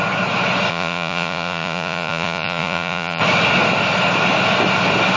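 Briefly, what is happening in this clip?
Leopard 2SG main battle tank's V12 diesel engine running steadily while the tank stands still, with a steady high whine over the engine's rumble.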